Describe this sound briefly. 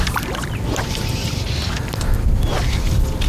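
Shallow salt water sloshing and lapping around a wader's legs, over a steady low wind rumble on the action camera's microphone, with scattered light clicks and small splashes.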